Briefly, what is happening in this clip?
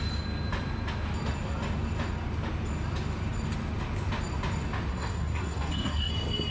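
Steady rumble of street traffic with a few faint, thin high whining tones that come and go, and occasional light clicks.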